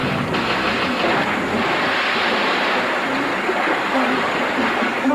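Steady rushing of river water, a continuous hiss that grows fuller from about one and a half seconds in.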